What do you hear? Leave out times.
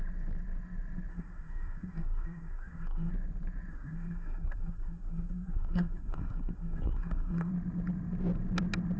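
Riding noise from a camera mounted on an e-bike: a steady low hum and rough rumble of the moving bike and air over the microphone.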